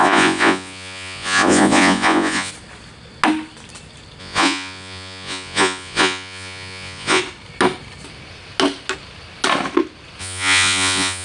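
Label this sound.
bamboo chopping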